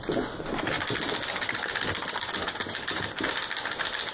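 Plastic toy cement truck clicking and rattling rapidly as a Yorkshire terrier plays with it, a dense, even run of fast ticks that starts about a second in.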